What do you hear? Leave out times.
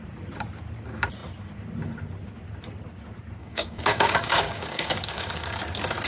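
Clicks and taps of bicycle parts and hand tools being worked during a road bike build, coming in irregular clusters.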